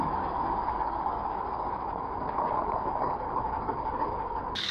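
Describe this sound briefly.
Small hatchback's engine idling steadily.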